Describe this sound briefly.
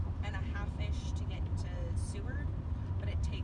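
Steady road and engine rumble inside the cab of a Chevrolet van cruising on a wet highway, with faint talking over it.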